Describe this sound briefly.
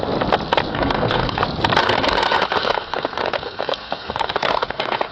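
Bicycle rolling over rough asphalt.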